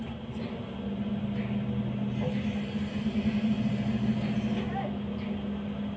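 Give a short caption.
Large rotating steel drum and its drive running with a steady low hum that swells and eases a little.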